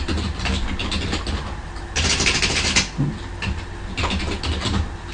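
Typing on a computer keyboard: a run of quick keystroke clicks, with a denser, louder flurry of keys for about a second, some two seconds in.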